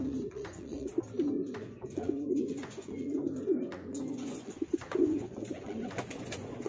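Racing pigeons cooing, several overlapping, a continuous low throaty burble, with sharp clicks and knocks scattered through it.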